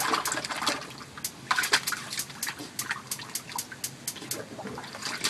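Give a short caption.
Water splashing and dribbling in a dog's water bowl as a bull terrier puppy works at it with its mouth, in several bursts with short pauses between.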